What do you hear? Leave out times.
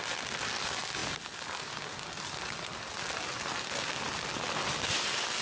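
Trout steaks sizzling on a hot grill grate over charcoal.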